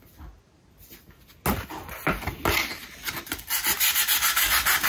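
Sandpaper rubbing on a dried paper-clay tray. It starts with a few scattered strokes, then settles into quick, even back-and-forth strokes, several a second, through the second half.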